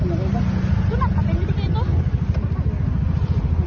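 Honda Vario scooter's single-cylinder engine idling with a steady low pulsing, under a few faint voice sounds.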